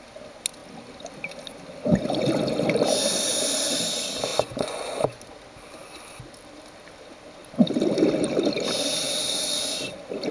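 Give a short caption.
Scuba regulator breathing underwater: each breath brings a hiss and a rush of bubbling air.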